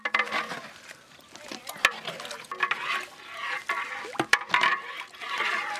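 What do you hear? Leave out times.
Long metal ladle stirring and sloshing beaten eggs in a large metal pot, with several sharp clinks as it knocks against the pot.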